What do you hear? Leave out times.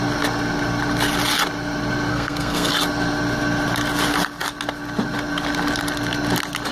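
Cardboard-and-plastic toy packaging being handled and pried open by hand: irregular crinkling and crackling with a few louder crunches, over a steady low hum.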